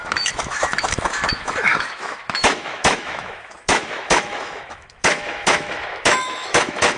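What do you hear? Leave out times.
Rapid pistol fire from a 1911-style single-stack pistol during a timed stage run: dozens of shots, often in quick pairs, with steel targets ringing when hit.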